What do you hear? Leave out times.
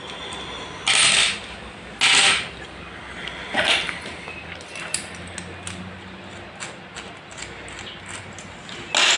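Metal clacks and clicks from handling and dismantling a picked Lockwood 334M45 padlock with small tools: a few sharp, separate knocks, with light ticks of small parts and tools between them.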